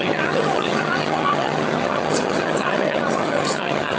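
A man talking over the chatter of a crowd of people in a busy hall.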